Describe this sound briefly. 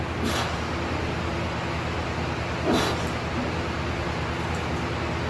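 A man breathing hard and straining while grinding out a heavy barbell bench press rep at 205 lb.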